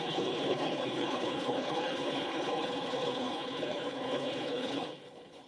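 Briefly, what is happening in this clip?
Drilling-rig machinery running steadily in a played video's soundtrack, heard through the hall's loudspeakers.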